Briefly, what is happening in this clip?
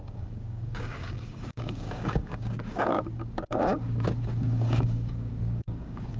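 Plastic interior parts of a 1992 Chevrolet Cavalier being handled, a series of sharp clicks and knocks as the glove box door is opened and the sun visor with its vanity mirror is flipped down.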